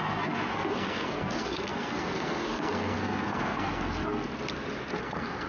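Street traffic noise: a steady hiss of car tyres on the road, fading near the end, with a few light ticks from footsteps.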